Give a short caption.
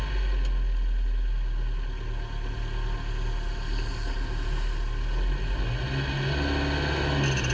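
Ministock speedway car's engine heard from inside the cockpit, running hard.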